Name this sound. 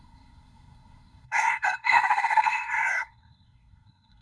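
rooster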